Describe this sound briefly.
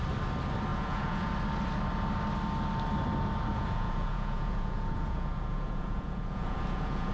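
Fishing boat's engine running steadily with water and hull noise.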